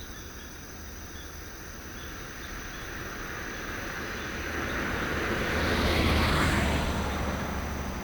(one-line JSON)
{"title": "南坑口, Baoshan Township - Facing farmland", "date": "2017-09-15 07:18:00", "description": "Facing farmland, Bird call, Traffic sound, Binaural recordings, Sony PCM D100+ Soundman OKM II", "latitude": "24.72", "longitude": "120.96", "altitude": "69", "timezone": "Asia/Taipei"}